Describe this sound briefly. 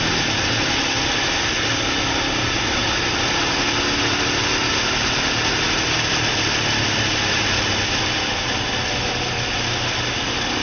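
Wind rushing over the microphone of a camera on a moving quad bike: a steady hiss that covers most of the sound. A faint ATV engine runs beneath it, rising and falling in pitch.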